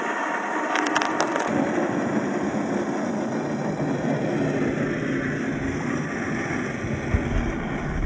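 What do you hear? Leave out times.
Electric motor and gearbox of an MST CFX RC crawler whirring, with its tyres scrabbling over the ground, as the scale truck drives off-road.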